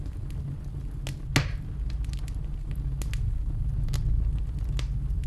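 Wood fire crackling: scattered sharp pops, one louder pop about one and a half seconds in, over a low steady rumble.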